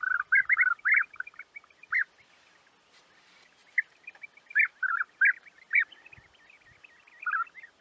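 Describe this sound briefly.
European bee-eaters calling: many short calls in quick clusters.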